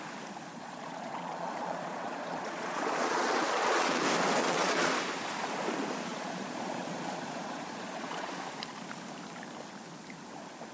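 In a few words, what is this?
ocean waves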